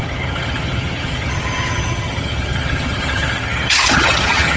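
A slingshot rifle is fired at a fish in shallow water about four seconds in: a sudden sharp crack, then a splash as the dart hits the water.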